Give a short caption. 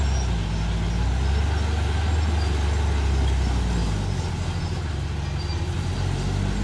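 Engine of small earth-moving machinery working on a dirt and rock site.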